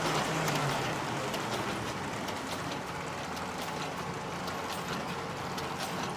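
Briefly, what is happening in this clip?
A large gear- and belt-driven industrial machine running, with a steady mechanical clatter.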